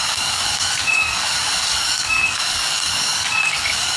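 Steady high hiss of background ambience, with a short high-pitched chirp repeating about once every second and a bit.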